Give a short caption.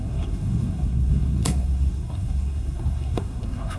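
A person chewing food.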